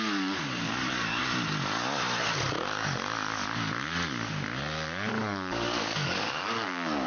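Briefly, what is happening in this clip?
Enduro dirt bike engines revving hard as riders pass one after another, the pitch climbing and dropping again and again with throttle and gear changes.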